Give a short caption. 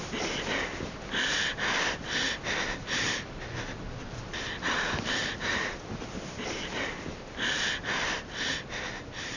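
A woman's heavy, shaky breathing in gasping bursts.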